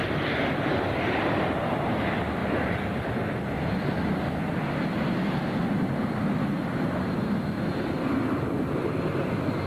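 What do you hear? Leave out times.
Boeing 707's four jet engines at takeoff power as the airliner rolls past and climbs away.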